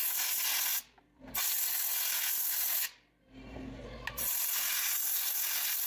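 Compressed-air blow gun blasting sawdust out of a chainsaw's flywheel and starter area: a loud hiss in three long bursts with short breaks between, and one sharp click about 4 seconds in.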